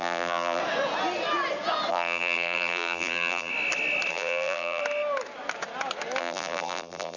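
Match timer buzzer sounding one steady high tone for about three seconds over crowd chatter, marking the end of time in the overtime round. Clapping starts as the buzzer stops.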